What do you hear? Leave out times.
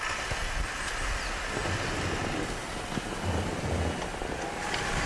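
Strong blizzard wind buffeting the microphone, a loud low rumble that swells and falls in gusts.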